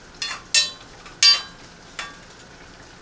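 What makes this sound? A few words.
spoon and pan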